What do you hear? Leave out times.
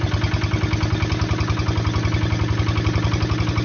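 Single-cylinder diesel engine of an Alkon NS 150 water-pump set running steadily with a fast, even chug, just after being taken apart and reassembled.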